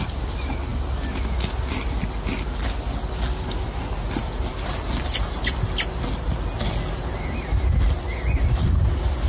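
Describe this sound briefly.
Insects chirping in a steady, high, pulsing drone, with horses cropping and chewing grass as scattered short crunching clicks.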